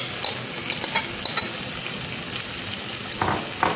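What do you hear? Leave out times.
Marinated chicken pieces going into hot oil and fried onions in a kadai.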